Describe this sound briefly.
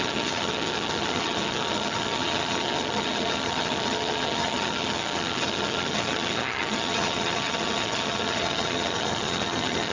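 A stationary woodworking machine and its dust collection running steadily at full speed.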